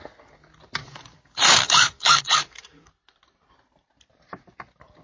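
Metal parts and tools handled on a manual transmission case: a click about a second in, then three short rattling scrapes close together, and a couple of faint clicks near the end.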